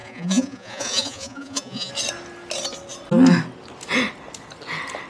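Spoon and chopsticks clinking and scraping against bowls as people eat, a metal spoon in a stainless-steel bowl among them, with a few short murmurs from a voice, the loudest about three and a half seconds in.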